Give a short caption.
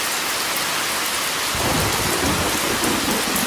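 Steady rain falling.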